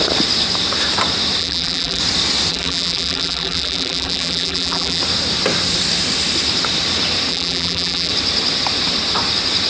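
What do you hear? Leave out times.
A steady, high-pitched chorus of summer insects, with a few faint clicks and knocks scattered through it.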